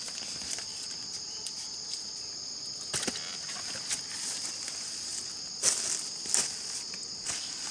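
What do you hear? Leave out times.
Insects droning with a steady high buzz, over irregular sharp snaps, crackles and tearing of plant stalks and leaves being handled.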